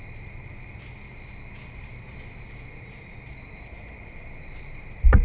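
Crickets trilling steadily in the woods, with a higher chirp repeating about once a second. About four and a half seconds in, a loud low rumble on the microphone comes in over them.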